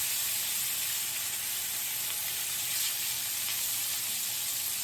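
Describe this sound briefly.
Bacon sizzling in a screaming-hot cast iron skillet.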